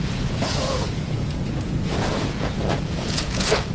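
Soft rustling of clothing and shifting on the treatment table as a patient lying on her back is positioned with arms crossed for a chiropractic adjustment, over a steady low room hum.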